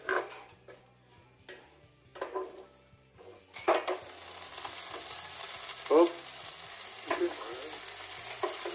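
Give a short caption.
Wooden spatula stirring and scraping sautéing garlic, onion and ginger in a stainless steel frying pan, with short clacks against the pan.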